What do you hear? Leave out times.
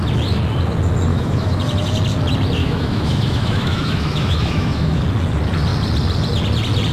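Birds chirping and calling, with short rising and falling chirps scattered through, over a loud, steady hiss-like noise.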